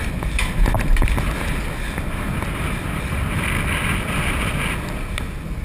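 Wind rushing over a GoPro camera's microphone on a moving bicycle, over a steady low rumble of tyres on pavement, with two sharp knocks about a second in.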